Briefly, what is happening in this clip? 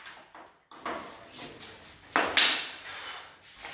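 Hammer blows on a door frame as it is knocked out of the wall.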